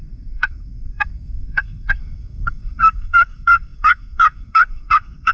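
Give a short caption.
Pot-style friction turkey call worked with a wooden striker, yelping like a hen turkey to draw in a gobbler.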